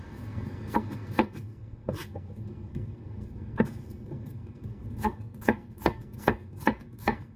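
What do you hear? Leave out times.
Cleaver slicing white bitter melon thinly on a wooden chopping board.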